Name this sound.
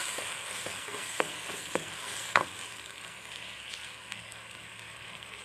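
frying sauce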